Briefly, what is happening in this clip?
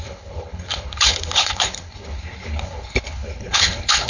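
Stickerless plastic 2x2 speed cube (MoFang JiaoShi MF2) being turned fast by hand: sharp plastic clicks as its layers snap round, coming in quick irregular clusters with short pauses between.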